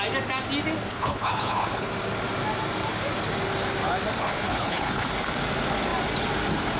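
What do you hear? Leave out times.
Car engine running steadily at idle, a constant hum, with voices in the background.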